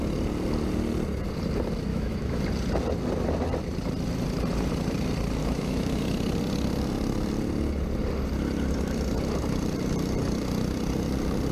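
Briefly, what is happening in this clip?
Racing kart engine heard onboard at race speed.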